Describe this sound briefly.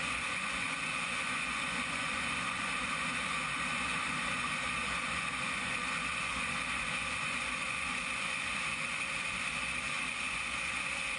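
Turbine engine of a CompARF Flash RC model jet running in flight, heard from a camera on the airframe: a steady high whine over rushing airflow noise.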